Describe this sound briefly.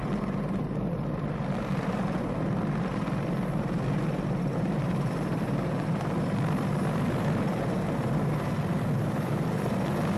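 Mi-26 heavy-lift helicopter flying close by, carrying an airliner slung beneath it.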